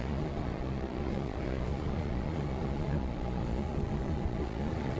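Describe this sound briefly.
Inside a suburban electric train carriage: steady rumble with a faint whine from the motors.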